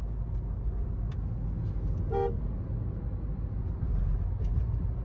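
Steady low rumble of a car driving, heard from inside the cabin, with one short car-horn toot about two and a half seconds in.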